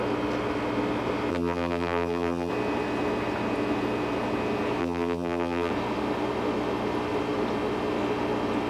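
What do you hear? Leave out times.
Steady hum and hiss of an aquarium air pump running a sponge filter, with a faint bubbling wash.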